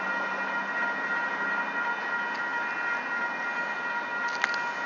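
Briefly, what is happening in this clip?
Grade-crossing warning bell ringing steadily, its tone held without a break.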